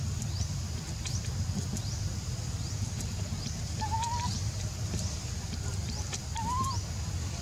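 Baby macaque giving two short, wavering, whistle-like calls, about four and six and a half seconds in, over a steady high drone and low rumble.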